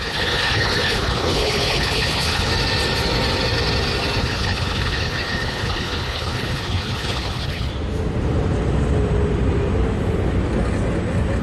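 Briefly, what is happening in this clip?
A radio-controlled scale crawler driving on a dirt trail, its electric motor and gears whining steadily.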